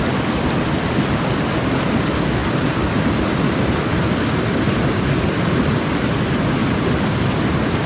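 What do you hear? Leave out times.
Running water flowing steadily over stone.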